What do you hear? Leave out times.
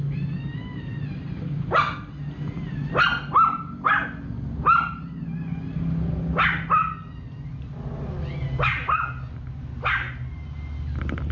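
A dog barking in short, sharp barks, about a dozen at irregular intervals, over a steady low hum.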